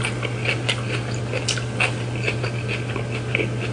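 A person chewing food close to the microphone: irregular soft, wet mouth clicks, over a steady low hum.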